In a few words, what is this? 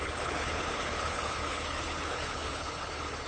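truck engine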